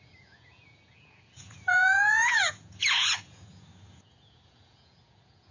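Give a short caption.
Rose-ringed (Indian ringneck) parakeets calling.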